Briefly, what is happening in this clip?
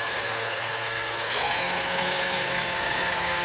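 DeWalt XRP cordless drill running a two-stroke chainsaw engine cutaway by its crankshaft, up to about 2000 rpm. The motor whine steps up and down in pitch as the speed changes.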